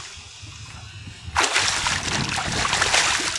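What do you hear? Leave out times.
A hooked largemouth bass thrashing and splashing at the surface beside the boat, in two bursts.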